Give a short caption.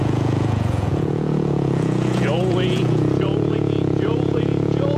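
Honda Monkey motorcycle's small single-cylinder engine running steadily under way, heard from the bike itself.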